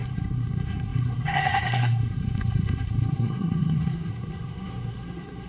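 Wind buffeting the microphone with a steady low rumble, and about a second in, a single high bleat lasting under a second.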